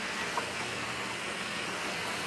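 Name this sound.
machinery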